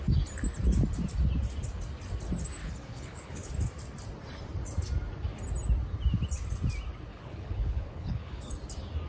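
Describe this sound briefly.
Songbirds chirping: many short, very high, thin calls repeated over and over, over a low rumble.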